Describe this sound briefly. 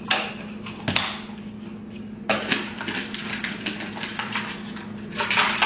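Kitchen handling noises while a pre-workout drink is made.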